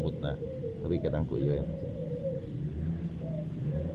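Short, indistinct voice sounds at the start and again about a second in, over a steady low hum.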